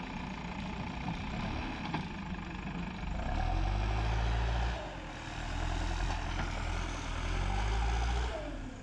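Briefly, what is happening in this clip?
Escorts backhoe loader's diesel engine revving as its front bucket pushes soil.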